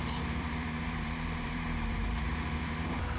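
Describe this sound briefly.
Heavy diesel engines of a Hyundai wheel loader and crawler excavator running under load, a steady low drone. A few short knocks come through.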